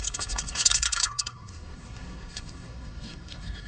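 Stainless steel perforated sand scoop shaken to sift sand from a dug target: a quick run of rattling metal clicks with a brief ringing about half a second in, then a few fainter clicks.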